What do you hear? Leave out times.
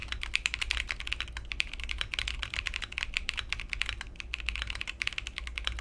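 Fast continuous typing on a Keychron Q1 Pro Wireless mechanical keyboard with KSA double-shot PBT keycaps: a dense run of keystroke clacks with a few short pauses.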